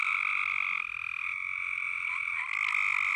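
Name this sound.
frog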